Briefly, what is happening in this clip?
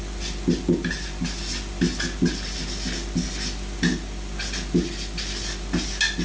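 Dry-erase marker squeaking and tapping on a whiteboard as words are written, in short irregular strokes. A steady low hum runs underneath.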